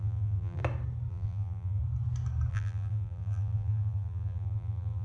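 Light clicks and taps from handling a plastic bucket lid and a bamboo skewer: one sharper click about half a second in, then a few fainter ones, over a steady low hum.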